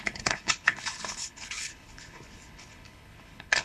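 Glossy magazine pages being turned by hand, faint: a run of paper rustles and flicks over the first two seconds, then a single sharper flick just before the end.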